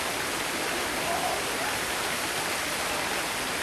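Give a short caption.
Water falling and splashing steadily into a pool, an even rushing noise with no change throughout.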